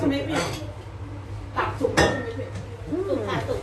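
Plates and cutlery clinking and clattering as food is served and eaten, in a series of sharp knocks with the loudest clatter a little after two seconds in.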